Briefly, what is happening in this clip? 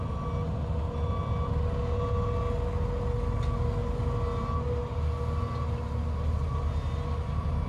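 Case IH sugarcane harvester's diesel engine and cutting gear running with a tractor alongside.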